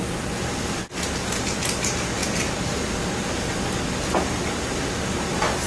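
Steady low background hum of a teaching kitchen, with a few faint light clicks and one small knock a little past the middle. The sound drops out for an instant just after half a second in.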